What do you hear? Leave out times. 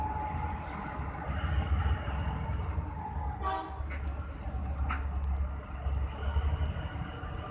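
Mining haul truck's large diesel engine running with a deep, steady rumble as the truck drives slowly past.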